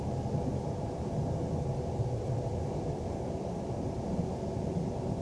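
Steady, muffled rumble of a train running, heard from inside the carriage.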